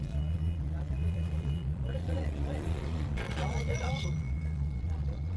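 A steady low mechanical hum, like an engine running, under indistinct voices of people in the background.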